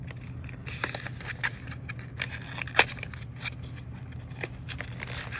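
Stamps and their packaging handled on a tabletop: scattered light clicks and taps, one sharper click a little past the middle, and light rustling toward the end, over a low steady hum.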